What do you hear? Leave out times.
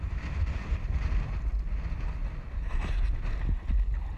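Wind buffeting the microphone over rushing river water.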